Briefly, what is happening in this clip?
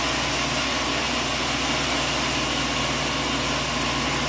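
Large band sawmill running steadily, its blade and drive humming at a constant pitch as a timber slab is fed through the cut.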